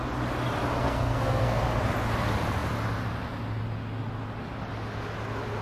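Steady road traffic noise with a low engine hum, a little louder in the first two seconds and then easing.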